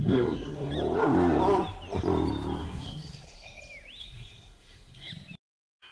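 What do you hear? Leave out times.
Lion roaring in two long bouts, with small birds chirping in the background.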